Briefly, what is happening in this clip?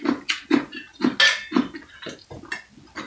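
Close-up eating sounds.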